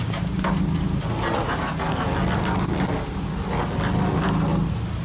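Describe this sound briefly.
A ping pong ball knocking and clicking against a bathtub as a domestic longhair cat bats it.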